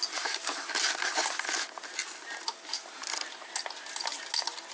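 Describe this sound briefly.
Thin metal cans of a homemade tin-can Stirling engine clinking and tapping as they are handled and adjusted by hand.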